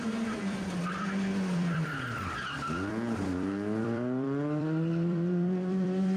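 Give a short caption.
Rally car braking into a hairpin, its engine note falling steeply while the tyres squeal and skid.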